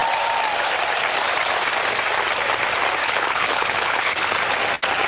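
Large crowd applauding steadily, with a momentary break in the sound about four and a half seconds in.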